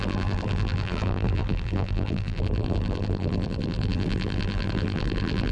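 Small gasoline outboard motor on a solo skiff running steadily, with an even low rumble.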